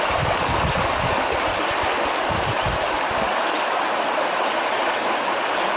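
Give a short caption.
Shallow rocky forest brook flowing steadily over stones and riffles, a constant even water noise.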